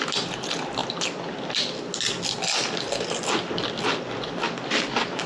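Close-miked chewing of crisp potato chips: a string of sharp, irregular crunches between mouthfuls.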